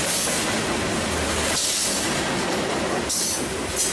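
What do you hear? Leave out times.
Freight train cars rolling past at speed close by.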